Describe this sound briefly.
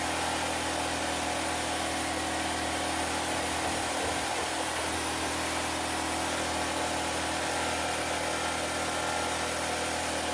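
Portable generator engine running at a steady speed, with no change in pitch or level.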